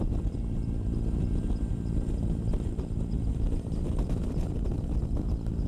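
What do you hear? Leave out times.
Mi-8 helicopter's twin turboshaft engines and rotor running steadily at close range, a dense low hum, with wind rushing and buffeting over the microphone in the airflow under the fuselage.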